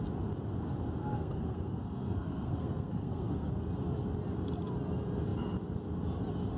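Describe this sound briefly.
Cabin noise of an Airbus A319 in flight: a steady low rumble of the engines and rushing air, with a faint steady hum.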